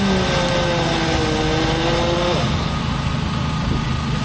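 An engine running steadily with a low, dense rumble, and a pitched hum over it that wavers and stops about two and a half seconds in.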